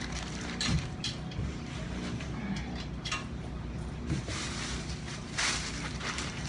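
Rustling and light clicks of small craft items and a clear plastic bag being handled on a table, with one louder crinkle of the bag a little over five seconds in.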